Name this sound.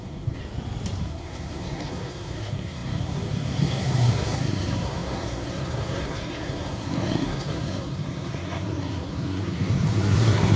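motor vehicle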